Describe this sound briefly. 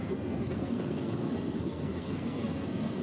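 Freight train rolling past, steel wheels on rail making a steady loud rumble.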